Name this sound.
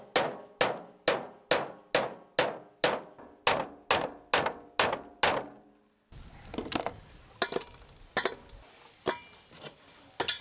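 striking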